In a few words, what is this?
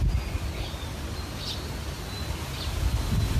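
wind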